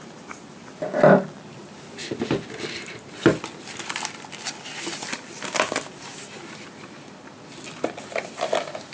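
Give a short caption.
Small zippered hard case being shut by hand.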